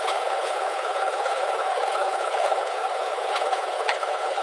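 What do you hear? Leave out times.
JCB 3DX backhoe loader's diesel engine running steadily while it loads soil, with several sharp clicks and clinks scattered through.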